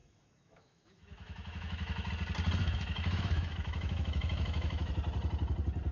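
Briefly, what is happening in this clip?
Small engine running with a fast, even throb.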